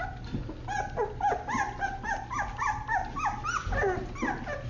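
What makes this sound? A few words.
puppies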